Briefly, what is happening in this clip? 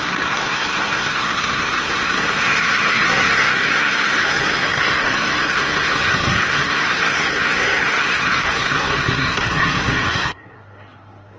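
Two-stroke chainsaw engine powering a homemade cable winch, running hard under load with its pitch wavering up and down.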